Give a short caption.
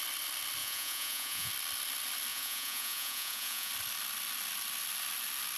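Electric angle grinder fitted with a chainsaw attachment running at full speed, a steady high whine as its chain cuts through a log.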